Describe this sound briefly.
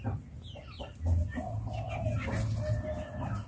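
Chickens clucking, fairly faint, with short higher bird chirps among them.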